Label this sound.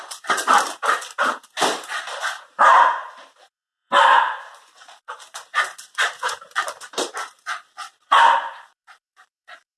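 dog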